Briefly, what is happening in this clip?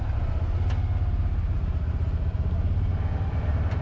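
Can-Am Maverick side-by-side running with a steady low engine drone, heard from inside its open cab.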